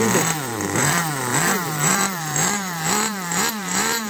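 Small nitro glow engine of an RC car running at idle, then revved up and down over and over as the carburettor throttle is blipped, a little under twice a second, its pitch rising and falling with each blip.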